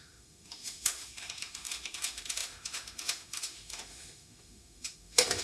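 Small screwdriver turning the screw that fastens a PCI video card's metal bracket to a computer case: a run of faint, light clicks and scrapes, then a short, louder clatter near the end.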